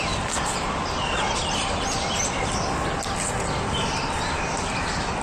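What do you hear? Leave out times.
Outdoor ambience of birds chirping on and off over a steady background hum.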